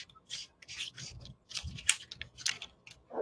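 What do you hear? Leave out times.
Marker writing on paper plate pieces.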